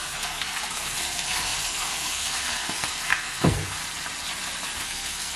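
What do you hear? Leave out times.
Chicken pieces sizzling steadily in hot olive oil in an enameled skillet while being browned. Metal tongs click and knock against the pan as the pieces are turned.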